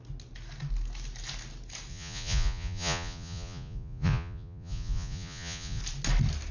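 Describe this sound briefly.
Foil wrapper of a Bowman baseball card pack being torn open and crinkled by hand, an irregular crackle with a couple of sharp clicks late on.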